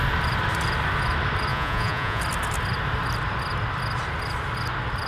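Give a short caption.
MiG-17F's afterburning VK-1F turbojet at full afterburner on takeoff: a deep, steady jet noise that slowly fades as the jet pulls away.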